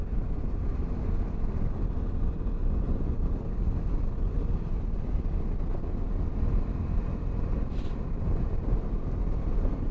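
Bajaj Dominar 250 motorcycle riding at road speed, its engine hum under a steady rush of wind over the microphone, with a brief hiss about seven and a half seconds in.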